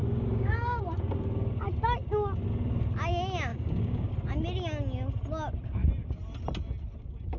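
A golf cart running with a steady low hum, fading slightly near the end. A high-pitched voice rises and falls over it four times.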